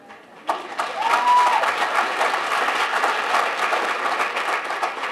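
Audience applauding, starting abruptly about a second in and easing off slightly near the end, with one short high voice call over it early on.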